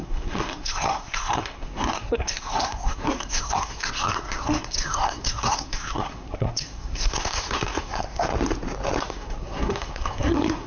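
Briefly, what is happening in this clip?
Dense, rapid crunching and crumbling of a dry, powdery green star-shaped cake, broken apart by hand and bitten and chewed, with many small crackles in quick succession.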